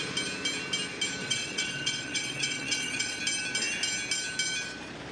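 Level-crossing hybrid bells ringing rapidly, about three strikes a second, over the low rumble of a V/Line VLocity diesel train moving off through the crossing. The bells stop near the end as the crossing clears.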